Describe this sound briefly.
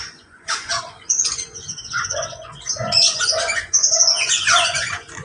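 Several cage birds chirping and calling over one another in short, high-pitched bursts.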